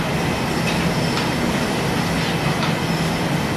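A steady rumbling noise with a faint hum, with a couple of faint scrapes as a long metal ladle stirs cooked rice in a large aluminium cooking pot.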